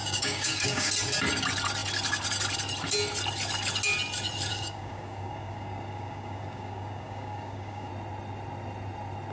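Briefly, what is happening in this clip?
Wire whisk beating a cornstarch-and-water glue mixture in a stainless steel saucepan over a gas flame: four spells of fast scraping and clinking against the pan.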